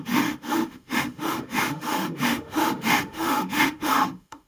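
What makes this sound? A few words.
hand saw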